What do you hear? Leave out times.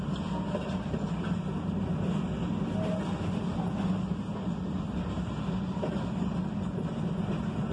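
Double-stack intermodal well cars of a freight train rolling past: a steady rumble of steel wheels on rail, with a few faint clicks.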